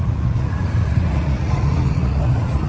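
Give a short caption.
A motor running steadily, a low even hum.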